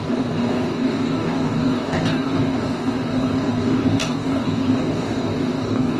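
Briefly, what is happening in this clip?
Chicken broth simmering and bubbling in a wok on a gas burner over a steady low hum, with a few light clinks of a metal spatula against the wok.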